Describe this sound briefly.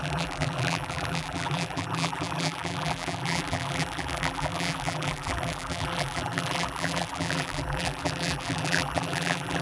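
Ford 7810 tractor's turbocharged 6.6-litre six-cylinder diesel at full power pulling a tractor-pulling sled. It runs loud with an even, rhythmic pulse and a high whine on top.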